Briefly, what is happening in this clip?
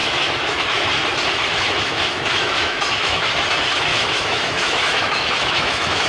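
Freight train of container wagons rolling past as it pulls out of a station, steel wheels clicking over the rail joints in a steady clatter over a rushing hiss.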